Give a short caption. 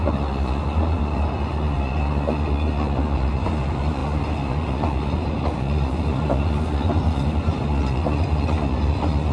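Passenger train coaches rolling past on the rails: a steady low rumble of wheels on track with faint scattered clicks.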